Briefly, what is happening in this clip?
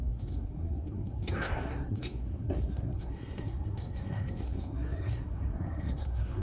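Handling noise of sailing pulley blocks and braided rope for a 6:1 downhaul: scattered small clicks and rustles as the rope runs through the sheaves and the blocks are set down and the line pulled.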